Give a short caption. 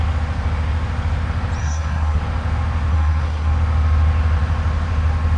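A steady low rumble with a few steady hums above it runs throughout and is the loudest sound. Over it, a bird gives faint, short, high chirps and whistles now and then, in a few small clusters.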